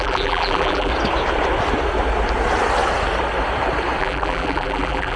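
The Vyun River running over shallow stony rapids, a steady rush of water. A bird gives a few short, faint high chirps about half a second in.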